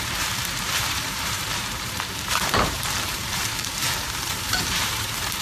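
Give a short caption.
Rice frying in a stainless steel sauté pan with a steady sizzle, while a slotted metal spoon stirs and presses it, scraping and clinking against the pan a few times.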